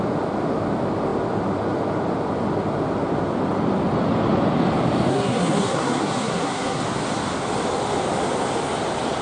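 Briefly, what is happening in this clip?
Shinkansen train moving along the station platform.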